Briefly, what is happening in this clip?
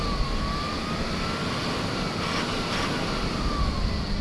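Toyota Fortuner's 2.8-litre turbo-diesel four-cylinder accelerating hard.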